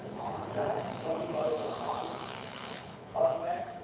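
Indistinct man's voice talking off-microphone, not clear enough to make out words.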